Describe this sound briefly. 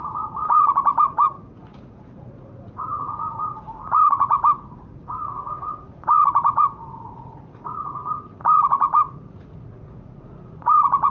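Zebra dove (perkutut) cooing.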